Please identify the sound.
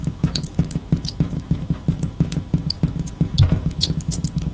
Sound effects > Objects / House appliances
Llave de agua en lavaplatos Valparaiso
Percussive pattern of water on a sink.
water, Chile, Valparaiso, South, America, field, sink, recording